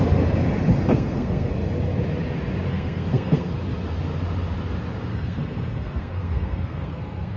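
JR Shikoku 1200-series diesel railcar pulling away, its engine and wheel rumble fading steadily as it recedes. There are a few sharp clicks of wheels over rail joints, a pair about half a second in and another pair about three seconds in.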